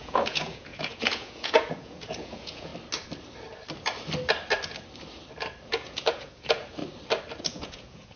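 Irregular plastic clicks and small knocks of engine-bay wiring connectors and harness being worked loose by hand, stubborn connectors that don't want to come apart.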